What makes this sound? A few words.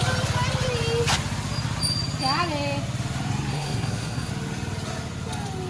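vehicle engine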